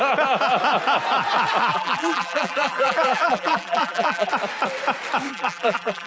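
Theater audience laughing loudly and cheering, many voices at once, with clapping mixed in.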